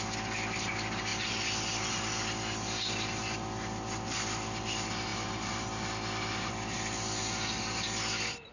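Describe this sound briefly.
A machine's motor running steadily with a low hum.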